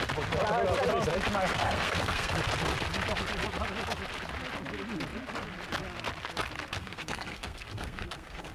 Sound effects > Human sounds and actions
Group Running. Steps. People
Group runnibng on park Recorded that sound by myself with Recorder - H1 Essential